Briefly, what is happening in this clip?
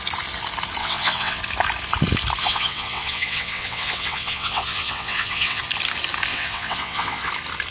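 Water gushing from the outlet pipe of a small homemade water pump and splashing onto wet mud, a steady pouring sound.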